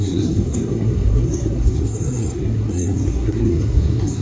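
Outdoor ambience: a steady low rumble with faint, short, high bird chirps scattered through it.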